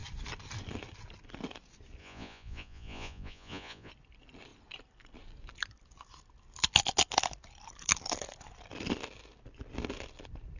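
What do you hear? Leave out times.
Potato chips being crunched and chewed: a run of crisp crackles.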